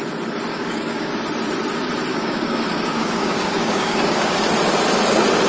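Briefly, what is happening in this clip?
Taipingshan's small yellow narrow-gauge forest train (the Bong Bong train) approaching, passing close and moving away.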